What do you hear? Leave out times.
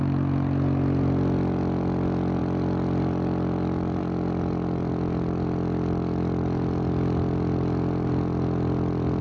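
Single-cylinder engine of a 2021 Husqvarna 701 Supermoto with a Wings aftermarket exhaust, running under way at steady road revs.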